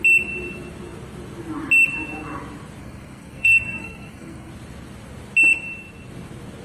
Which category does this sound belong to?
Sound effects > Objects / House appliances